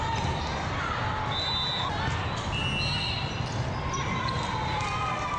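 Din of a big hall full of volleyball games at once: voices and calls from players and spectators, balls being struck and bouncing on the courts, and a few short, high referee whistle blasts from neighbouring courts.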